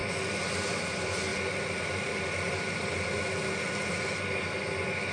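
A steady hiss with a faint hum underneath, holding at one level; its upper, airy part swells louder twice.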